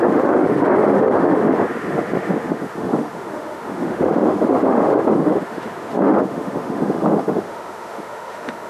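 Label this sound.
wind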